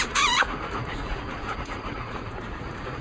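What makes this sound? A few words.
dog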